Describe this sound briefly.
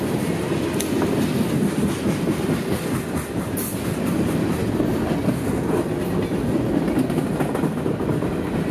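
Freight train rolling past at close range.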